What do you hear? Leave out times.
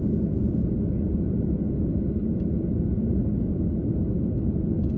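Steady cabin noise of an Airbus A330-300 in flight after takeoff, heard inside the cabin beside the wing: a loud, even, low roar of the jet engines and rushing air, with a faint steady high whine on top.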